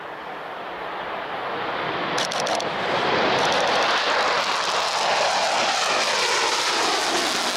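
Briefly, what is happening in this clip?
Jet roar of a B-1B Lancer bomber's four turbofan engines on departure.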